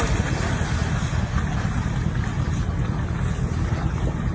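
Wind buffeting the microphone in a steady low rumble, over water splashing as a person wades in and dives; a sharp splash about a third of half a second in.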